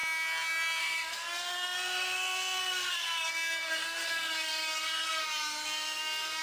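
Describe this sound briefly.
A few scattered clicks and knocks.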